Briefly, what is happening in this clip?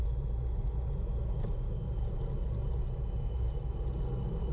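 Steady, loud wind rumble buffeting the microphone of a camera on a bicycle descending fast, mixed with tyre noise on the asphalt. A faint high whine drifts slowly up and down in pitch beneath it.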